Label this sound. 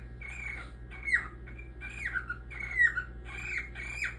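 cockatiel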